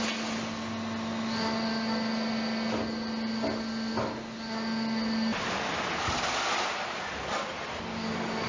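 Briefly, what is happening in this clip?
G.P.S. 30-3C hydraulic scrap-metal baler running, with a steady low hum and a faint high whine. Metal clanks and knocks sound several times.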